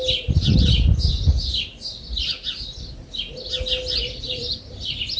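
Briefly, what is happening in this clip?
Small birds chirping continuously in quick, overlapping short chirps, over a steady low hum. Dull low thumps break in a few times.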